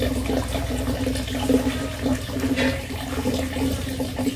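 Coconut water running out of a cracked young coconut (buko) as it is drained.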